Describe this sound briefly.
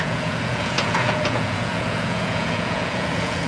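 Hydraulic excavators' diesel engines running steadily under load, with scattered clanks of bucket and rock.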